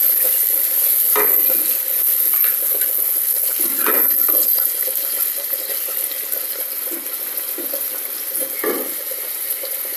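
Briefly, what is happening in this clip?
Silicone spatula stirring and scraping chopped onions and green peppers frying in a non-stick pan, over a faint steady sizzle, with a few sharper knocks of the spatula against the pan.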